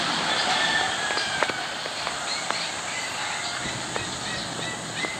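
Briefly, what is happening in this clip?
Street sound.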